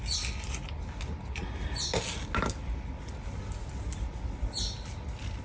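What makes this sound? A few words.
carrot harvesting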